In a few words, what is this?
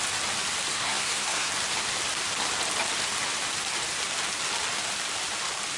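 rain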